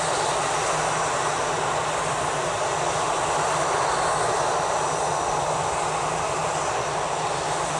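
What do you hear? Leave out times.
Airbus A320's CFM56 turbofan engines running steadily at low thrust as the airliner taxis along the runway, a constant jet rush with a faint high fan whine above it.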